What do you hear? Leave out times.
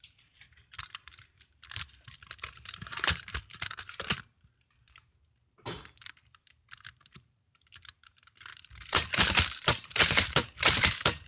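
Airsoft gun firing a string of sharp shots, mixed with close rustling and knocking from the phone mounted on the gun as it swings about.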